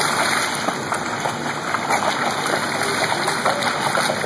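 Water splashing and sloshing as a chocolate Labrador retriever bounds and wades through shallow flood water.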